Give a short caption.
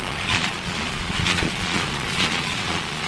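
New Holland 273 small square baler running behind a tractor, baling hay into small square bales, its mechanism knocking in a steady rhythm over the tractor's engine rumble.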